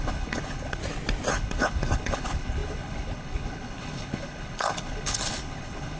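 Light clicks and taps of a coconut-shell bowl and wooden spoon on a serving bowl as spice paste is scraped into minced chicken, with one sharper knock a little under five seconds in, followed by a short rustle.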